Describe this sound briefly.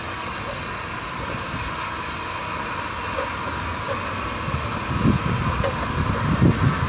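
South African Railways NGG16 Garratt No. 87 steam locomotive with steam hissing steadily from low down near its cylinders, and a few metallic clanks.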